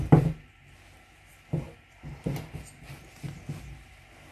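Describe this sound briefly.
Handling noises.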